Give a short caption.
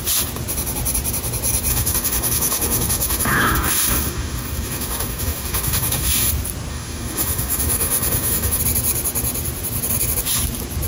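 Colored pencil being worked on paper in faint scratching shading strokes, with a couple of slightly louder rustles along the way.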